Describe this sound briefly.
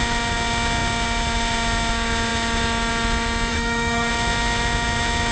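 Spyhawk FPV model plane's electric motor and propeller, heard from the onboard camera.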